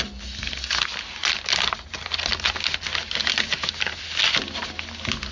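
Clear plastic packaging of a cross-stitch kit crinkling and rustling as it is handled, in irregular crackles, with louder ones about one and a half seconds in and again past four seconds.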